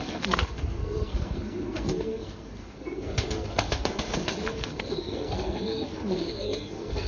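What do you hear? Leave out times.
Domestic pigeons cooing over and over, several coos overlapping.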